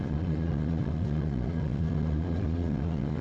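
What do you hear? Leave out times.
Inside a DR1A diesel multiple unit running along the line: the steady low drone of the diesel engine and the wheels on the rails.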